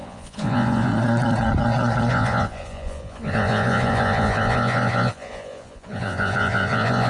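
American black bears growling as they wrestle: a series of long, low, even calls of about two seconds each, with short breaks between them.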